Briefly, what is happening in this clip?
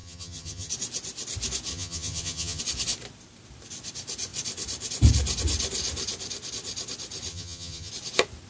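Scratchy rubbing and scraping in stretches.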